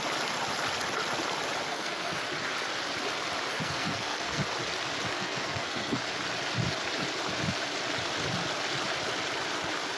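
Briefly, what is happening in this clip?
Water running through a highbanker sluice box.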